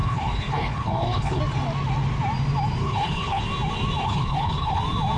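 An emergency vehicle's siren sounding a fast rising-and-falling yelp, about three sweeps a second, over the low, steady rumble of road traffic.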